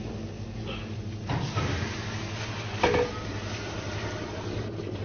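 Rice frying in a large steel pot with a soft sizzle. About one and a half seconds in, water is poured onto it from a steel jug, and a louder hiss and the rush of pouring water start.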